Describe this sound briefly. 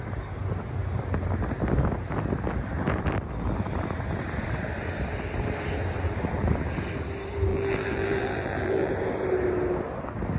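Freight train of autorack cars rolling past on a curve: a steady rumble and rattle of wheels on rail with occasional clanks, and short squeals of wheel flanges now and then. Wind buffets the microphone.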